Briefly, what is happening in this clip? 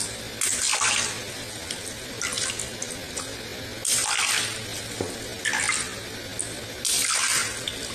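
Small water-filled latex balloons popped one after another with a pin.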